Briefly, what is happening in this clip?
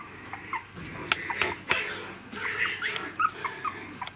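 Three-week-old poodle puppies whimpering and squeaking in quick series of short, high cries that fall in pitch.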